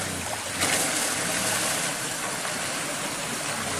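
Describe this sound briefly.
Old Nissan ute's engine running as it wades through a muddy creek crossing, with water sloshing and surging around the vehicle.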